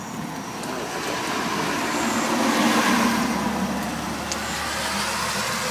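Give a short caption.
A car passing on a wet road.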